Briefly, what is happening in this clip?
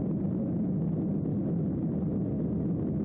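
Cabin noise of a Boeing 737-800's turbofan engines at take-off thrust, a loud steady low rumble as the jet rolls down the runway, lifts off and climbs out.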